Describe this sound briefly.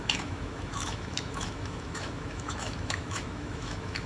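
A person chewing raw cucumber: irregular crunches and small clicks, a few of them sharper than the rest.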